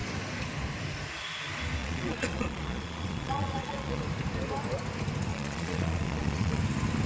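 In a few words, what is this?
street traffic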